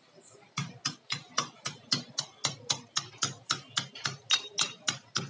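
Pestle pounding garlic and ginger in a small steel mortar: a steady run of sharp metallic strikes, about four a second, starting about half a second in.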